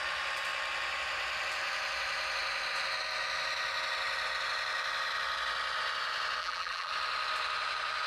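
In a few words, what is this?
model train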